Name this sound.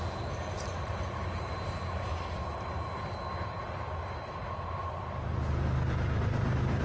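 freight train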